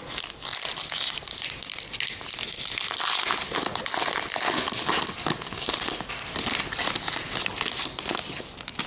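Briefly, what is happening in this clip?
A trading-card pack wrapper being torn open and crinkled in the hands.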